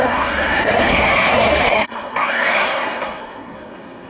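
Handheld electric mixer beating sugar and partly melted butter in a bowl, creaming them together. It runs loudly for about two seconds with a faint rising whine, cuts off suddenly, then runs again more quietly and fades away.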